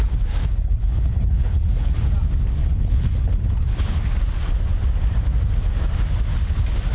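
Strong wind buffeting the microphone on a boat at anchor, a steady low rumble, with a couple of brief clicks about three and a half seconds in and near the end.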